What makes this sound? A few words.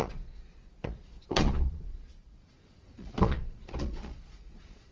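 vehicle seat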